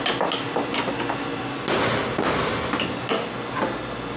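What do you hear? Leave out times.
Baking tools and dishes knocking and clinking on a hard work surface: irregular sharp taps, some bunched in quick clusters.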